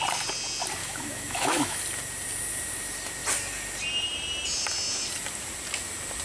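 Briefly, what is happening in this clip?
Forest ambience: a steady high buzz of insects.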